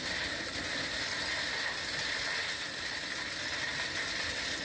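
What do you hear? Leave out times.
Kärcher industrial vacuum cleaner running steadily while sucking up gravel and construction rubble, with stones rattling and clattering up the rigid wand and hose over the constant suction noise.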